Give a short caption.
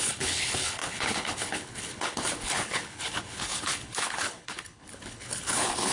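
A small knife cutting and scraping into a taped-up cardboard mailer, with packing tape tearing and the cardboard crinkling, in irregular bursts.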